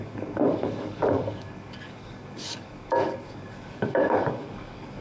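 Wooden apron being fitted onto and lifted off a segmented sliding dovetail, the wooden parts knocking and rubbing against each other: a series of sharp wooden knocks spread over the seconds, with a short scrape around two and a half seconds in.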